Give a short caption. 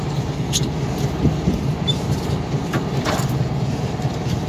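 Fishing boat's engine running steadily with a low hum.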